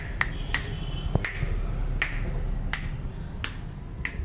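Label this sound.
finger snapping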